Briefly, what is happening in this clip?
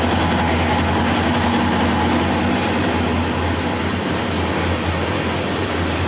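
Freight cars rolling past close by.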